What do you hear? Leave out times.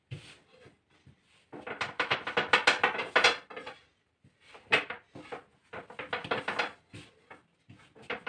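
Long thin wooden rolling pin (oklava) rolling out dough on a countertop.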